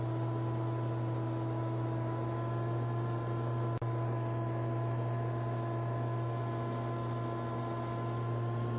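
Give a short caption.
Cabin drone of an ATR 42-300's Pratt & Whitney PW120 turboprops and propellers at climb power just after lift-off: a loud, steady low propeller hum with fainter whining tones that slowly rise in pitch.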